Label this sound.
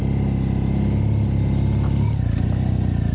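vehicle engine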